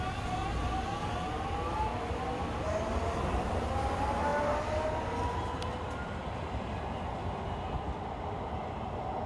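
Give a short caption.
Light-rail train pulling away from the station platform: its traction motors give a whine that climbs in steps as the train speeds up, over a low rolling rumble.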